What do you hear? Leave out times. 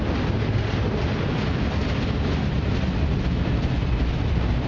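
Freight train of autorack cars rolling past at steady speed: a continuous rumble and rattle of steel wheels on rail and swaying car bodies, even in level throughout.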